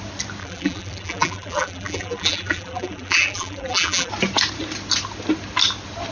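Close-miked chewing of crispy fried pig head meat: soft, irregular wet mouth clicks and smacks, coming thicker about halfway through.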